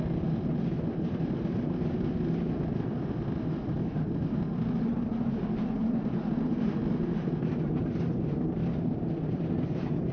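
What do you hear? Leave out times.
Jet ski engine running steadily under way, a low even hum over rushing wind and water.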